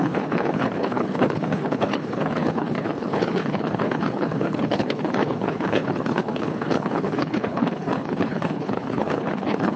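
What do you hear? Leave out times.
Three Mercury 600 hp V12 Verado outboards running steadily at speed. The engine sound is mixed with rushing water from the wake and heavy wind on the microphone.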